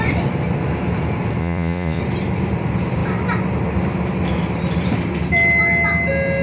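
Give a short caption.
Interior of a MAN NL323F city bus under way: its MAN D2066 diesel engine and drivetrain run with a steady low drone over road noise and cabin rattles.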